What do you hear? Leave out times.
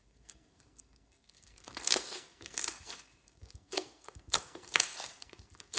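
Hands kneading, pressing and stretching glossy purple slime: irregular wet squishing with sharp crackling and popping, louder in a few short spells.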